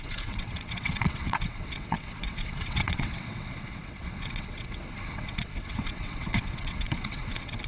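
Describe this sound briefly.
Mountain bike riding fast down a rough dirt trail: a steady rumble of wind and tyres.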